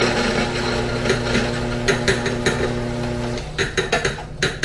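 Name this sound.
coffee grinder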